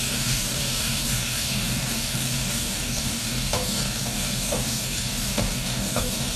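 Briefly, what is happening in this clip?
Stir-frying in a wok: a steady low hum with occasional sharp clicks of the spatula against the pan.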